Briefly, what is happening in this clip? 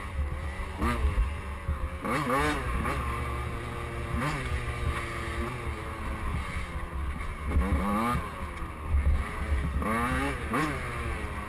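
KTM 85cc two-stroke dirt bike engine being ridden hard.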